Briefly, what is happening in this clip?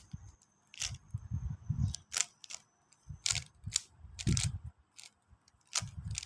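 Rubik's cube being turned quickly by hand: irregular plastic clicks and clacks as the layers turn, with dull low thumps of hands handling it close to the microphone.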